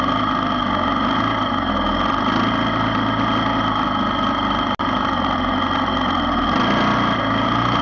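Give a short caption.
ATV engine running as it rides, its pitch shifting up and down with the throttle a few times.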